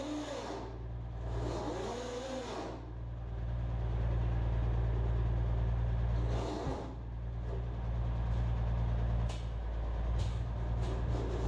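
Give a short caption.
Truck engine running steadily under load, driving the hydraulics of the truck-mounted crane as it lowers a heavy machine tool. The note breaks several times as the crane controls are worked.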